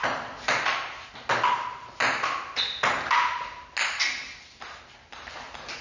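Table tennis rally: the ball clicking back and forth off paddles and bouncing on a wooden table top, about a dozen hits at roughly two a second, some bounces leaving a short ring. The hits grow quieter near the end.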